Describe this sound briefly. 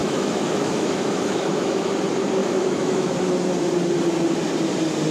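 Ezh3 (Em-508T) metro train running into an underground station and slowing along the platform: steady wheel and running noise, with a whine that falls in pitch as the train slows.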